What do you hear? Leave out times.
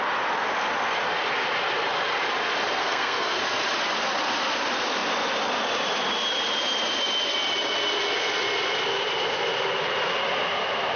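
Jet noise of a British Airways Boeing 747-400's four Rolls-Royce RB211 turbofans on landing approach.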